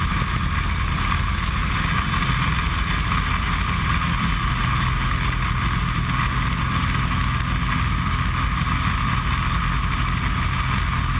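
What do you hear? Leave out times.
Kitfox Series 5 light aircraft's engine and propeller at full takeoff power, heard from inside the cockpit through the takeoff roll and climb-out.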